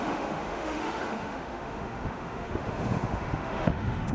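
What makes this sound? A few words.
train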